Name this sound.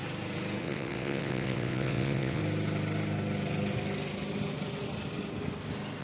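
lawn mower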